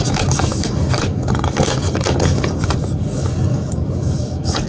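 Paper invoice sheets being handled, rustling with irregular sharp crackles about every half second.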